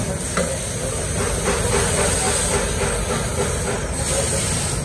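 Compressed-air paint spray gun hissing steadily while spraying, over a low rumble, with one short click about half a second in.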